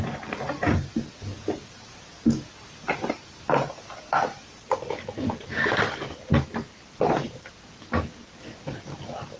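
Hands working rubber bands on a plastic bracelet loom: irregular light clicks and taps as bands are hooked over the pegs, with a brief rustle about five and a half seconds in.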